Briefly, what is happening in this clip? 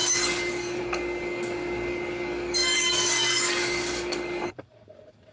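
Table saw running with a steady hum, with a run of light wooden knocks.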